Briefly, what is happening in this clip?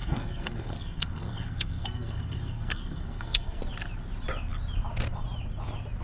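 Chickens clucking close by, over the sharp clicks and smacks of someone eating soup: a spoon against the bowls, sipping and chewing. A steady low rumble runs underneath.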